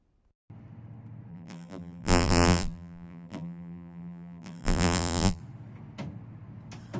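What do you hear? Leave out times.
MIG welder laying six short welds onto the worn brake expander shaft of a Tunturi Pappa moped, to build up the shaft's worn edge.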